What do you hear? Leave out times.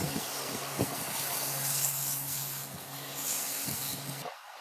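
An electric power tool working wood.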